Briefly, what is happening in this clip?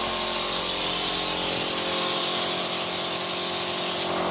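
Compressed-air spray gun spraying bedliner.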